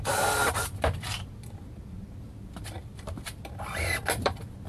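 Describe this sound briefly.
Workshop assembly sounds.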